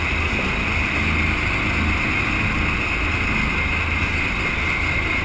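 Sportfishing boat's engine running steadily, a low hum under an even hiss of wind and sea.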